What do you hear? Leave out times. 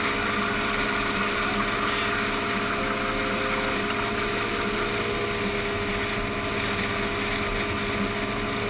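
A 16-foot Sea Ray center console's 175 hp motor running steadily at speed, under the constant rush of spray and water along the hull.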